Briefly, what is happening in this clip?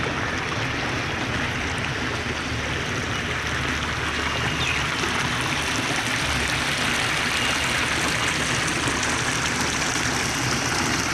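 Steady rush of flowing water from a stream, unchanging throughout.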